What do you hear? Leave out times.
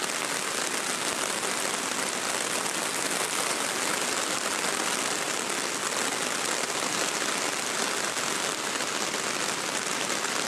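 Heavy rain falling steadily, a dense even hiss of the downpour.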